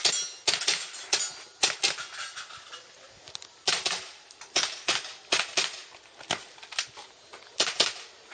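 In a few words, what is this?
airsoft pistol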